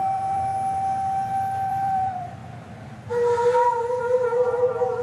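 Daegeum, the large Korean bamboo transverse flute, holding one long note that dips slightly in pitch as it ends. After a short pause, a lower long note starts, with a wavering tone.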